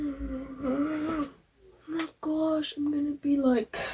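A woman humming a short wordless tune: one long held note, then four short notes, the last sliding down in pitch.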